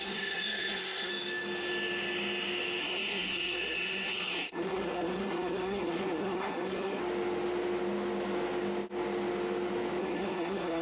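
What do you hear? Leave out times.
Table saw running with a dado blade fitted, a steady whine with several fixed tones, as it cuts spline slots across the mitred corners of cherry picture frames.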